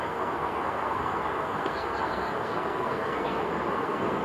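Boeing 747-8F freighter on final approach, its four GEnx-2B engines heard from a distance as a steady rumbling hiss. A few short bird chirps come about two seconds in.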